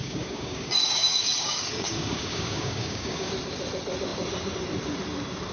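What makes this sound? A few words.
train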